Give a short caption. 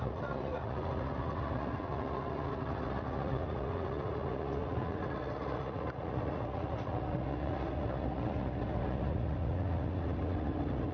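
Fishing boat's engine running steadily.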